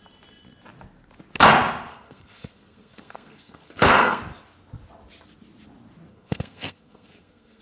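Two loud thuds about two and a half seconds apart, each ringing out briefly: chiropractic thrusts pressing the knee down against the treatment table. A few fainter clicks follow near the end.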